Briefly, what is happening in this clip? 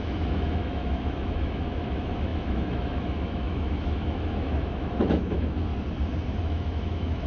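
Running sound inside a Hankyu 6300 series electric train car travelling at speed.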